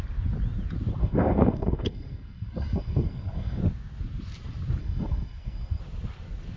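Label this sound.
wind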